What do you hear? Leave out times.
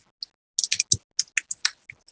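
Typing on a computer keyboard.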